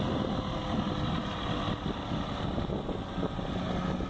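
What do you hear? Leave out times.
Fisher FP404 biplane's engine and propeller running with wind buffeting the microphone; the engine holds a fairly steady note.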